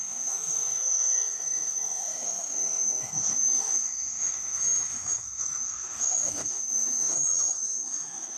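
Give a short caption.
Axial Capra radio-controlled crawler's electric motor whining as it climbs rock, its pitch wandering up and down with the throttle, over a steady high-pitched tone.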